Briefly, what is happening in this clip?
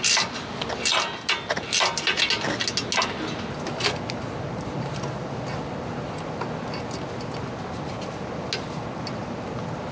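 Irregular metallic clicks and knocks from a 1/4-inch ratchet with an 8 mm socket working the wheel speed sensor bolt at a Jeep Wrangler JK's rear brake.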